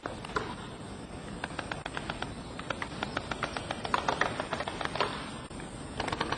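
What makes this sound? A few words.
airsoft gun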